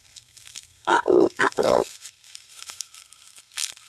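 Giraffe vocalising: three short, rough, noisy calls in quick succession about a second in. A brief sharp click comes near the end.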